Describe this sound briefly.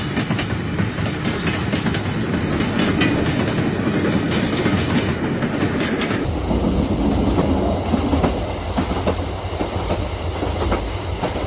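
HO scale model freight train wagons rolling along sectional track, their wheels clicking rapidly over the rail joints with a steady rumble.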